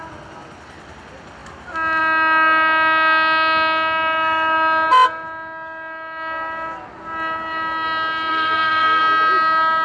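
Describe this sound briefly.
Horn of an approaching WAP-7 electric locomotive sounding three long blasts on a single steady note.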